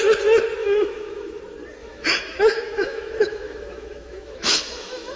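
A man sobbing: wavering choked cries and four sharp catching breaths, with pauses between.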